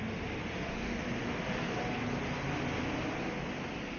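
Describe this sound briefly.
A passing vehicle.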